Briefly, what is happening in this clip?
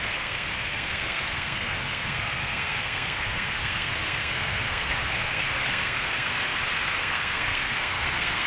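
Sea waves washing up a beach.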